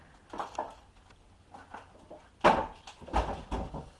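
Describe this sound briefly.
Old wooden wall boards being pulled and torn loose from the framing: irregular sharp cracks and knocks.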